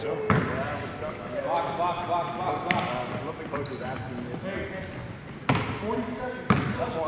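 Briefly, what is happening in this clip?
Indoor basketball game: a ball bouncing on a hardwood gym floor, with scattered sharp thuds and brief high squeaks, under players' and spectators' voices.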